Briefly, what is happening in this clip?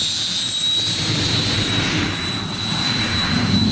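Jet turbine engine on a racing quad running steadily: a continuous high whine over a rushing noise and low rumble.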